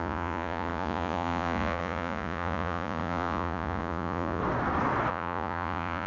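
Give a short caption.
Road traffic: cars passing on a town road, tyre and engine noise swelling and fading as each goes by.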